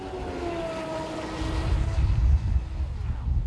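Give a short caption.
AquaCraft Revolt 30 RC mono boat's water-cooled 1800kV brushless motor and metal propeller running flat out across the water: a steady high-pitched whine that dips, wavers and swells again as the boat turns and passes.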